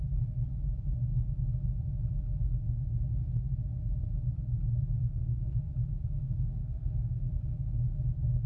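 Steady low rumble with a faint, even hum, heard from inside a moving ropeway gondola cabin.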